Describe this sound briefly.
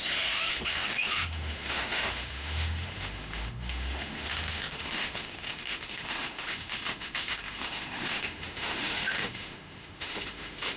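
Clear plastic cling film being pulled off its roll and wrapped around a log, with irregular crinkling and rustling of the plastic and a few sharp knocks.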